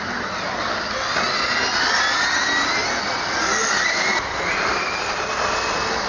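Several 1/8-scale radio-controlled rally cars racing, their motors whining up and down in pitch as they accelerate and slow through the corners, over a steady rushing noise.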